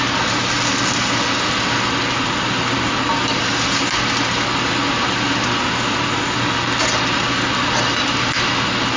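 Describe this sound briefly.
Fried rice sizzling in a stainless steel pan as it is turned over with two metal spoons, with a few sharp clicks of the spoons against the pan.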